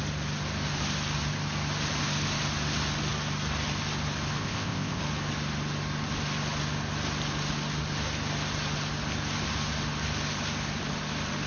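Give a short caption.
A motorboat's engine running at a steady speed, over the rush of water along the hull.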